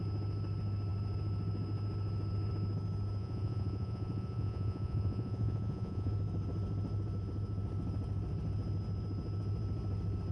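Helicopter rotor and engine heard from inside the cabin, a loud, steady beating drone with a thin steady whine above it, as the helicopter descends to land.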